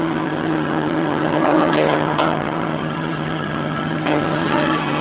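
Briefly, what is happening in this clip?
Linde K10 tri-lateral order picker's electric motors running with a steady whine and hum.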